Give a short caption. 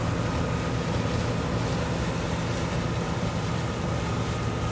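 John Deere 9870 STS combine harvester running under harvesting load, its engine and threshing machinery making a steady drone with several steady whining tones.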